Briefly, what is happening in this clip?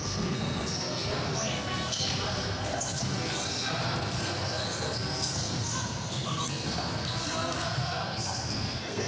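Several basketballs bouncing on a wooden sports-hall floor, mixed with the steady chatter and calls of many players, in a large sports hall.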